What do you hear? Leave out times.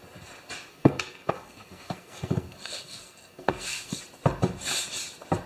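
Repeated short hisses of air puffing out of a small tractor tire's inner tube as the tire is squeezed and turned with the valve core out, letting the tube settle inside the tire, with a few knocks from the wheel being handled.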